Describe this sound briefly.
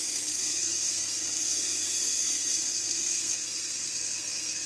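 Angle grinder running steadily with a high whine as the drive motor of a homemade wood lathe, while a hand-held turning chisel cuts into the spinning wooden blank.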